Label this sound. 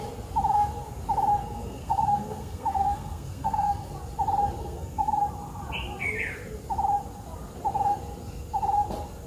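bird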